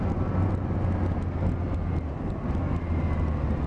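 Motorcycle engine running steadily under way, with wind rush.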